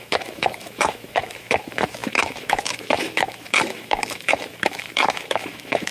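Horse hooves clip-clopping at a walk: sharp, even knocks about three a second.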